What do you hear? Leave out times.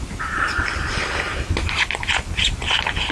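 Hands handling a small plastic squeeze bottle and loose materials.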